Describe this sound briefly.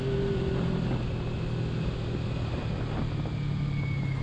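Motorcycle engine under way on the open road.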